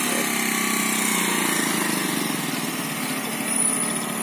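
Small motorcycles' engines running steadily at low revs while being ridden slowly.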